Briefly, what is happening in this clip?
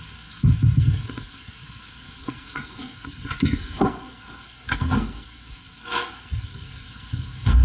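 Cooking sounds at the stove: mushrooms sizzling faintly in a skillet.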